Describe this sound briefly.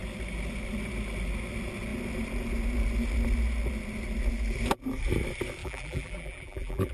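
Drift trike rolling fast downhill on asphalt: the wheels rumble on the road under steady wind buffeting on the microphone.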